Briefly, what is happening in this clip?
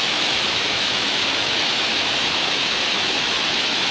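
A waterfall and the rocky mountain stream below it pouring and splashing, heard as one steady, even hiss of water that does not let up.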